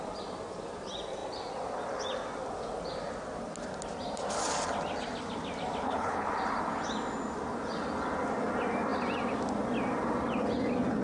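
Fighter jet rumbling overhead, a steady roar that grows louder toward the end as the jet comes closer. Small birds chirp over it.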